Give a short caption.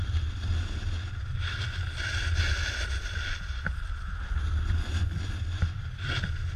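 Wind buffeting the microphone of a pole-mounted action camera during a snowboard descent, a heavy low rumble. Over it.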